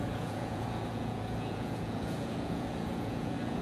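R160B Siemens subway train pulling into an underground station and slowing to a stop: a steady rumble with a low motor hum.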